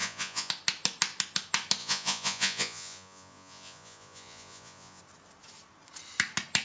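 Curry being dispensed from a spice container in quick, even clicks, about six a second, for some three seconds. The clicking pauses for about three seconds, then starts again near the end.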